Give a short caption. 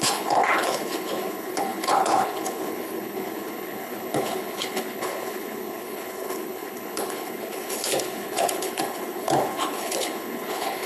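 Hard 3D-printed plastic mounts clicking, tapping and scraping as they are pushed on and handled around a can-skinned catch can body.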